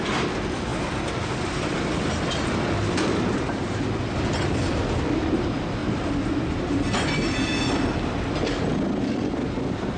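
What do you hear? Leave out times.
Freight cars (tank cars and a covered hopper) rolling past at close range: a steady rumble of steel wheels on rail, with irregular clacks as the wheels cross rail joints.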